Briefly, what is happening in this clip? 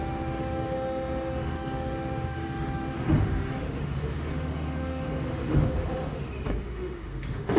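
Front-lift refuse truck running its hydraulics with the engine held at raised revs while the lifted skip empties into the hopper, giving a steady whine.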